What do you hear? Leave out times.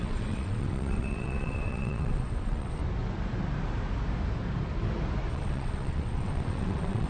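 Town street ambience: a steady low rumble of road traffic.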